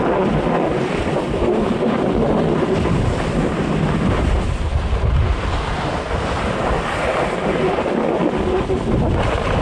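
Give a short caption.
Skis hissing and scraping as they carve down packed snow, with wind buffeting the microphone in a low, gusting rumble.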